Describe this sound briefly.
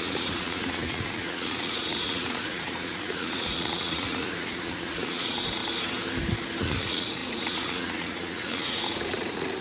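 A motor in dryer vent cleaning equipment running steadily with a high whine.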